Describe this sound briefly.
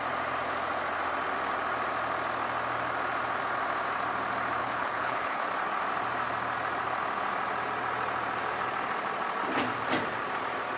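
Tractor engine running steadily at a low, even speed.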